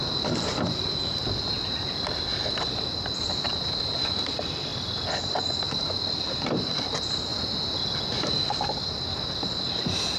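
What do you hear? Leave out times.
A steady, high-pitched insect trill, with scattered clicks and taps from hands feeding a fuel line back into a Homelite leaf blower's fuel tank.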